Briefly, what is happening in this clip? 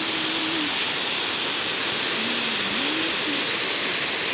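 Steady rush of turbulent flowing water. A few faint, short pitched calls sound over it at intervals.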